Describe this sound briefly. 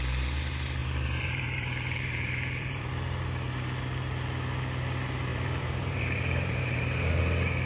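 Landini Mythos tractor's diesel engine running steadily while pulling a cultivator, growing gradually louder.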